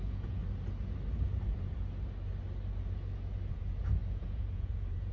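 Storm wind buffeting the microphone: a steady low rumble, with one sharper thump from a gust about three and a half seconds in.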